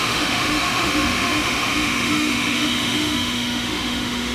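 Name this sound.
3D printer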